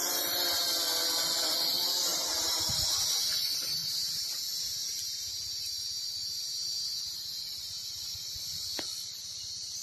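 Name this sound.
drone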